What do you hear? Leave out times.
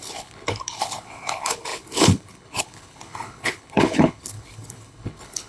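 Slime being tipped out of its plastic tub and squeezed by hand, making scattered crunchy, crackling sounds.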